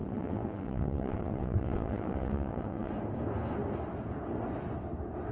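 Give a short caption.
Distant jet rumble of a Boeing 737-400's CFM56 turbofan engines as the airliner climbs and passes overhead, a steady wash that slowly grows louder.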